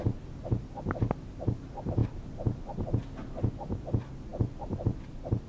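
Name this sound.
soundtrack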